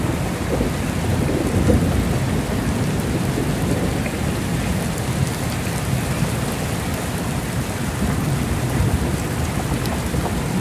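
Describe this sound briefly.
Heavy rain falling steadily, with rolling thunder rumbling underneath.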